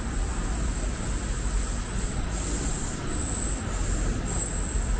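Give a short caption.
City street traffic: a steady low rumble of passing cars and buses.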